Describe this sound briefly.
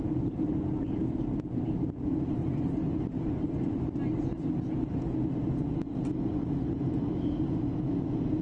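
Steady cabin noise inside an airliner in flight: engine and airflow noise heard through the cabin as a loud, even hum that does not change.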